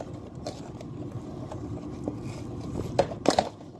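Small cardboard toy box being opened by hand: scattered clicks and scrapes of cardboard and paper packaging, with a louder cluster of crinkles and snaps about three and a half seconds in.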